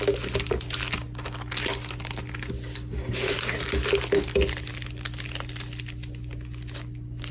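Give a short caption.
Foil trading-card booster pack wrappers and plastic packaging crinkling and rustling as they are handled and lifted out of a cardboard box, in irregular bursts with sharp clicks and a few short pauses.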